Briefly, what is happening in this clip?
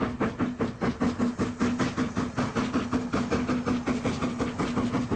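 BR Standard Class 4 steam locomotive working.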